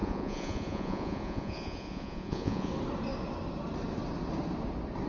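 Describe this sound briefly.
Echoing ambience of an indoor tennis hall: a steady rumble with scattered short high squeaks and an occasional sharp knock.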